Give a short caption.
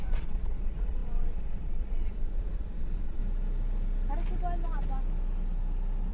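Steady low rumble of a vehicle heard from inside its cabin.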